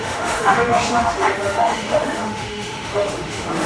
gelsenkirchen-horst, schlosstrasse - adria schänke